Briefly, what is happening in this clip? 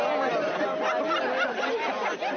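Many people talking at once, an overlapping chatter of a group standing close together.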